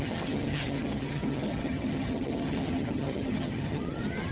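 Passenger train running along the track, heard from on board: a steady rumble of wheels on rail with clickety-clack from the rail joints.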